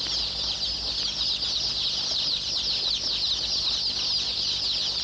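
A crowd of newly hatched chicks peeping without pause, a dense chorus of many overlapping high, short falling cheeps.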